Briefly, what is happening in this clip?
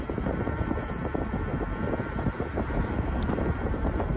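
Wind buffeting the microphone of a camera moving at cycling speed, a loud, unsteady low rumble.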